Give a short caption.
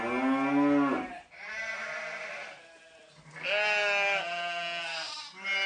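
Sheep bleating.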